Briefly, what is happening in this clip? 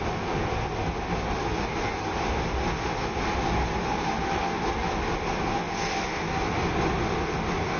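Tanimachi Line subway car 22659, a Hitachi GTO-inverter train, running on the line, heard from inside the car: a loud, steady rumble of wheels and running gear. Over it a whine slowly falls in pitch.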